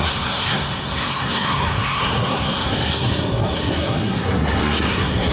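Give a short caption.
Radio-controlled helicopter (SAB Goblin 700) in flight. Its rotor and drive whine rise and fall in pitch as it manoeuvres.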